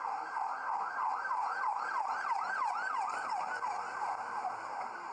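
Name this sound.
siren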